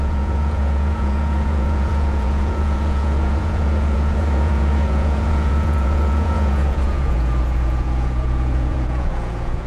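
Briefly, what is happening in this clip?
Small canal tour boat's motor running steadily under way.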